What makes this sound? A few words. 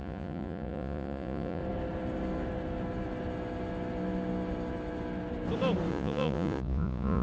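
motorcycle engine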